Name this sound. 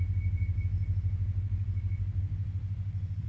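diesel locomotive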